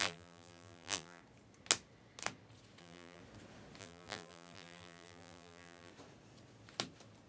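Trading cards in plastic sleeves flipped one at a time through a stack, making about eight sharp, faint clicks at uneven intervals.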